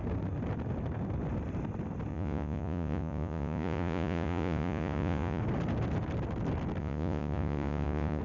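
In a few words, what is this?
wind noise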